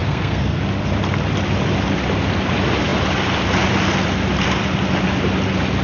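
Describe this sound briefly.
Wind buffeting the microphone over the wash of water, with the steady low hum of a boat engine running underneath.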